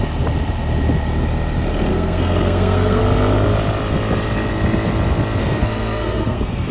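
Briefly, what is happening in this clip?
Piaggio Beverly 300 scooter's single-cylinder engine running under way, its pitch rising and falling several times as the ride goes on.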